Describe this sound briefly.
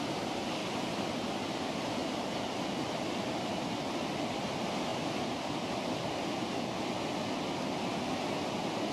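Sogi Falls, a broad waterfall, and the white-water rapids below it rushing over boulders: a loud, steady, unbroken wash of water.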